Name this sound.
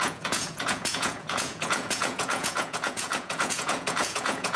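hammer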